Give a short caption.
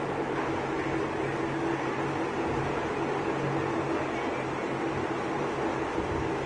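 Steady whir of an electric fan running: a constant low hum under an even airy hiss.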